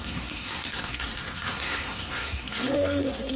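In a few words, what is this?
toddler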